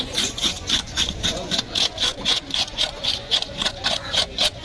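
Knife blade scraping the scales off a large golden trevally in quick, even strokes, about four a second.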